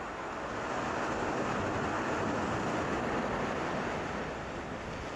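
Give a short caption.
Ocean waves breaking.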